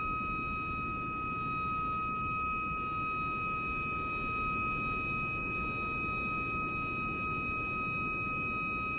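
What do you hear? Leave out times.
Steady low rushing of river water flowing below a hydroelectric dam, with a constant thin high-pitched whine throughout.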